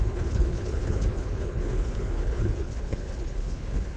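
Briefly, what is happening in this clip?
Car interior noise while driving on a wet road in rain: steady low road and engine rumble with tyre hiss and rain on the windshield.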